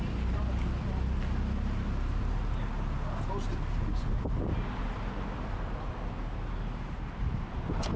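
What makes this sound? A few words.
wind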